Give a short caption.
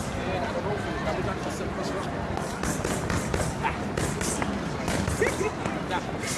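Boxing gloves hitting focus mitts in quick combinations: sharp slaps in runs of two to four.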